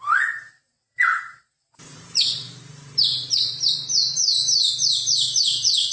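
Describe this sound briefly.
White-rumped shama singing.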